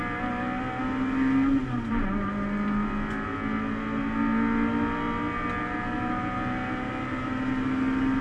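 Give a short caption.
Cabin sound of a Toyota Starlet EP91 race car's 4E-FE four-cylinder engine under hard acceleration.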